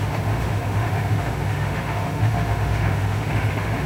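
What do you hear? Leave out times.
Steady low hum with faint bubbling from a lentil-and-brinjal curry simmering in a clay pot on a gas burner, and light scrapes and taps of a spoon as masala powder is tipped in.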